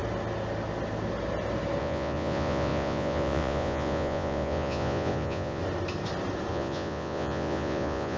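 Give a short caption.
Mercedes-Benz O345 city bus's diesel engine idling at a standstill, with a steady whine over the engine noise.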